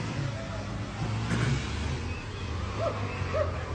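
Street noise from a phone recording: a vehicle engine running steadily under a rushing hiss, with faint voices and laughter.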